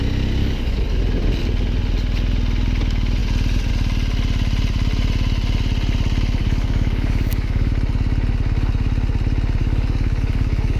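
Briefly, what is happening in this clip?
BMW R 1250 GS Adventure's 1254 cc boxer twin running while riding at low speed, with a steady low rumble underneath.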